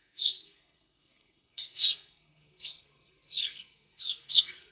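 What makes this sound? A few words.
sparrow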